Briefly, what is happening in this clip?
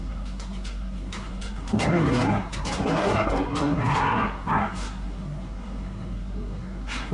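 Dogs at rough play, a grown dog and puppies growling and barking in two bouts.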